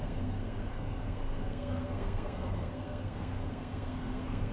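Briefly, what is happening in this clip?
Hydraulic excavator's diesel engine running steadily, heard from inside the cab, while the arm and bucket dig soil.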